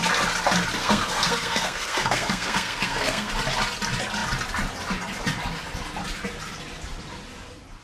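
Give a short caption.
Water poured from a plastic can into a plastic barrel, a steady rushing pour as the barrel fills.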